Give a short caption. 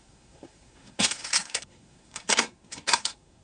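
Handmade wooden cantilever tool chest being handled: irregular knocks and sharp clicks of wood and brass hinge arms as its trays and lid are moved.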